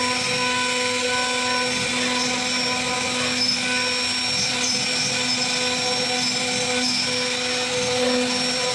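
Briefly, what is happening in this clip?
CNC router spindle running as it carves a wooden relief panel: a loud, steady high whine made of several held tones over a hiss, with no pauses.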